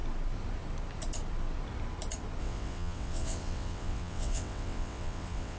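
Four faint computer mouse clicks about a second apart, each a quick double tick, with a fainter click near the end; otherwise near silence.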